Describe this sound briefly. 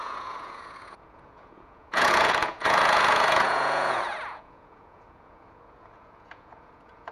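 Handheld electric power tool driving a socket on a bolt, run in about six short bursts, several winding down after each trigger release, while loosening fasteners to strip the motorcycle.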